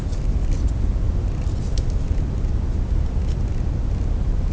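A few faint clicks from pliers setting the fuel pump fuse into a car's underhood fuse box, over a steady low rumble.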